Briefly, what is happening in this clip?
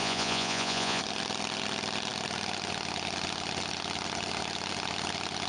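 1912 Verdel 750's five-cylinder radial engine running steadily with a rapid, even firing.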